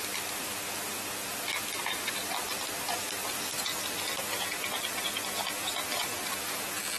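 Small, sharp clicks and taps of a brass AirGraver handpiece and a clear plastic plate being handled and fitted together by hand, an irregular quick run of them starting about one and a half seconds in and stopping a couple of seconds before the end.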